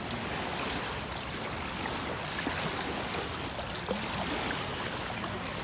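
Small waves lapping against a muddy, stony river shore: a steady wash of water with a few faint ticks.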